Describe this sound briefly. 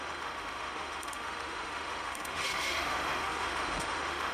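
An engine idling steadily with a fast, even low pulse.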